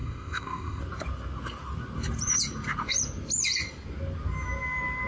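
Animal calls: a quick run of high, falling chirps about halfway through, then one long, even call near the end.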